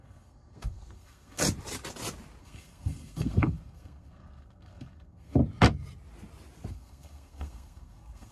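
Wooden camper cabinet doors being opened and shut by hand: a string of knocks and bumps, the sharpest about five and a half seconds in.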